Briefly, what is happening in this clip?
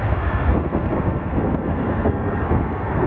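Jet airliner's engines running as it rolls along the runway.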